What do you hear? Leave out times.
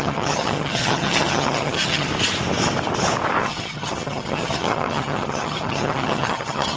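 Freight train hauled by a Class 66 diesel locomotive passing close by with a rake of empty open box wagons.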